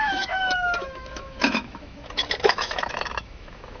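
A rooster crowing once, a long call that falls slightly in pitch, followed by a few faint scattered clicks.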